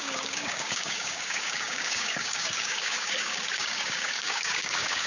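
Small forest stream trickling steadily, running with runoff after days of heavy rain, with scattered clicks and rustles of footsteps and brushing vegetation.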